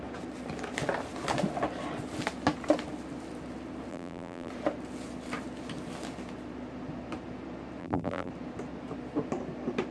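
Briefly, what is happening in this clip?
Cardboard box being handled and opened, with irregular rustles, taps and scrapes of cardboard, bubble wrap and a small plastic bag. A steady low hum sits underneath.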